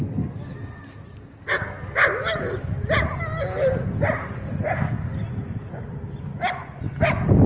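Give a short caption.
Dogs barking in short repeated calls, with voices talking in the background.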